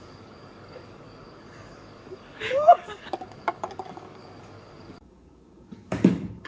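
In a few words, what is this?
door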